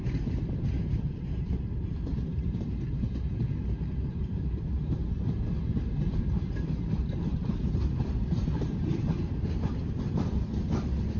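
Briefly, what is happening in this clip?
Freight train wagons rolling past close by: a steady, loud low rumble with scattered clicks from the wheels over the rails.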